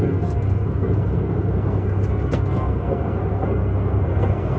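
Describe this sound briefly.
Running noise of a Kintetsu Urban Liner Plus (21000 series) limited express at speed, heard inside the passenger cabin: a steady low rumble of wheels on rail, with a few sharp clicks.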